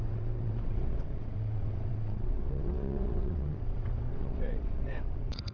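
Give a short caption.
Polaris Ranger XP 1000 UTV's twin-cylinder engine running under load while crawling through tall brush, its pitch rising and falling.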